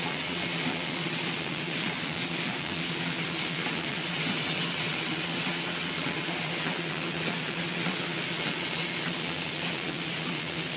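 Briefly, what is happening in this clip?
Automatic flow-wrap packing machine for disposable cutlery sets running steadily: a constant mechanical whirr with a low hum underneath and no distinct strokes or pauses.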